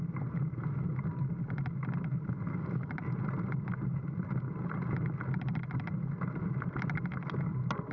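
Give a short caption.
Mountain bike climbing over cobbled and flagstone streets, heard from a camera mounted on the bike: a steady low rumble with wind on the microphone and many scattered clicks and knocks as the bike jolts over the stones.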